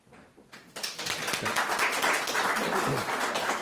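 Audience applauding, starting about a second in after a brief hush.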